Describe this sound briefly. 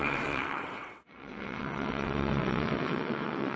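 F-16 fighter jets on landing approach with gear down.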